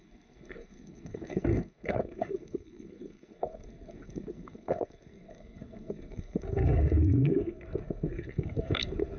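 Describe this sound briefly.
Underwater sound heard through a GoPro action camera's waterproof housing: a muffled low rumble of moving water with scattered knocks and clicks.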